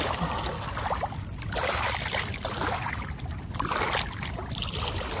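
Wind rumbling on the microphone, with splashy water noise swelling and fading about every two seconds.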